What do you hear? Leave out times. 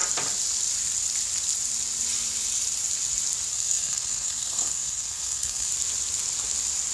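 Bacon strips sizzling on a hot flat-top griddle, a steady frying hiss.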